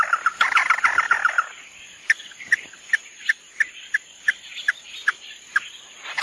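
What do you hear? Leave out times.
Tikusan mata merah crake calls, male and female, as used to lure the bird.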